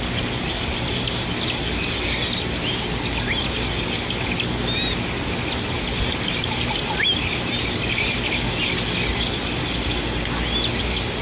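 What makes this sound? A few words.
insects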